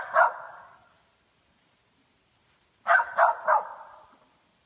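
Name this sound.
dog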